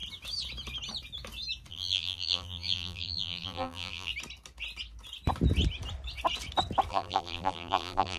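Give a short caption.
Baby chicks peeping continuously in rapid high cheeps, while an adult chicken clucks in several runs of quick low clucks. A few dull low thumps come in between.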